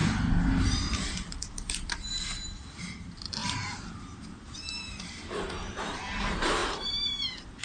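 Month-old kittens mewing: several short, high-pitched mews, the last near the end a little longer and falling in pitch. A few sharp clicks come a second or two in.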